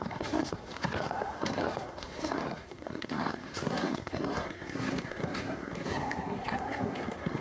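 Footsteps crunching on a packed, snow-covered road: an irregular run of steps.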